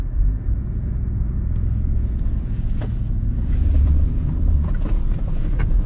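Nissan Patrol's 5.6-litre petrol V8 driving over sand, heard from inside the cabin: a steady low drone that swells about four seconds in, with a few light knocks.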